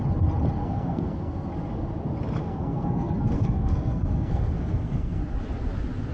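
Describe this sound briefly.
Articulated city tram passing close by through a curve: a steady low rumble with a faint high tone held over it.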